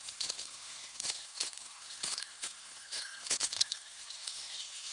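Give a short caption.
Gloved hands scooping and pressing a gritty cement-and-perlite mix against a plastic-wrapped exercise ball: irregular crunchy scraping and crackling.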